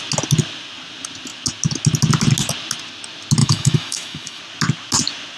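Typing on a computer keyboard: quick runs of key clicks in short bursts, separated by brief pauses.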